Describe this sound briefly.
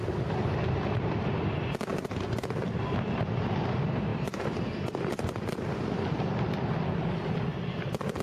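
Aerial firework shells bursting in rapid succession: a dense, continuous barrage of bangs with no pause.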